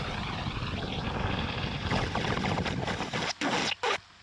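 Homemade ejector's corrugated suction hose, driven by an electric pump, drawing in pond water at the surface: a steady rushing noise that about three and a half seconds in breaks up into short bursts with brief gaps as the hose mouth takes in air along with the water.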